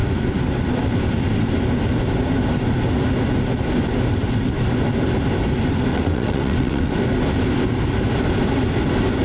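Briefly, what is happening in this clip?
Motor and propeller of an FPV model aircraft heard from its onboard camera in flight: a steady drone with a dense low rumble underneath, unchanging throughout.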